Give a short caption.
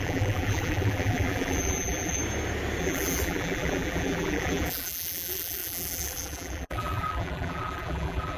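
Oshkosh Striker airport fire truck's diesel engine running low and close.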